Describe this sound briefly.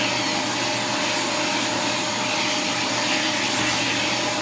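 Dyson DC77 Animal upright vacuum cleaner running steadily, its hose wand and tangle-free turbine tool drawing over carpeted stair treads.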